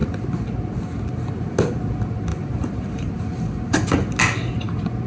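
Handling noise as a box of CDs is opened: a few sharp clicks and knocks, the clearest about two seconds in and two more around four seconds, over a steady low room hum.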